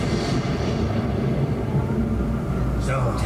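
Outdoor show soundtrack over loudspeakers: a loud, steady low rumble, with a brief voice near the end.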